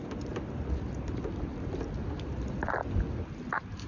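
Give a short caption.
Rainy city street heard while walking on wet pavement: a steady hiss of rain and traffic, with footsteps and handling bumps.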